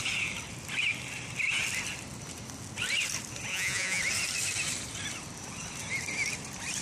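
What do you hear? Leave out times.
Axial RC crawler truck's electric motor and gears whining in many short, irregular bursts as the throttle is worked, its tyres spinning and churning through wet mud.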